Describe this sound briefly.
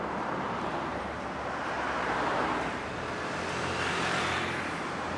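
Streetcars of the Hiroshima Electric Railway run past along with road traffic. A motor whine rises in pitch as a tram accelerates, and a run of clicks and clatter comes from the wheels on the rails.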